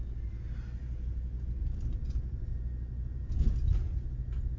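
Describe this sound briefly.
Motorhome engine and road noise heard from inside the cab while driving, a steady low rumble.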